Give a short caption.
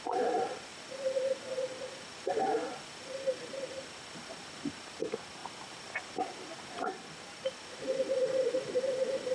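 Nosing a red wine: several slow sniffs into the bowl of a wine glass, each carrying a hollow, steady hum.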